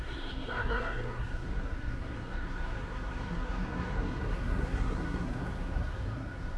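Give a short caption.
Road traffic running along a street.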